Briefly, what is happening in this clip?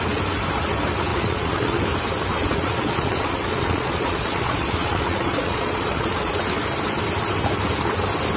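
Small waterfall pouring over a ledge into a ditch pool: a steady, unbroken rush of splashing water.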